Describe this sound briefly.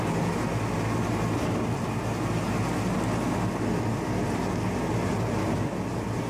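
LXTP 5000 spiral-brush potato peeling and washing machine running: a steady low mechanical hum under the continuous churn of potatoes tumbling against the brushes and the hiss of the spray jets.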